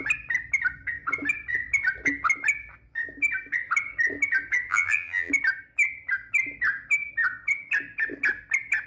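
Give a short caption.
Yellow-vented bulbul (trucukan) singing a long, fast run of bubbling, chattering notes.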